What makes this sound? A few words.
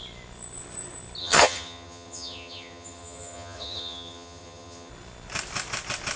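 airsoft rifle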